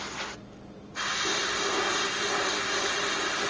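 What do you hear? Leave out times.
Airbrush spraying paint.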